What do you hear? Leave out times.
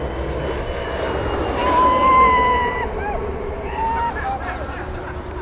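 A DFS Habicht glider swooshing past low.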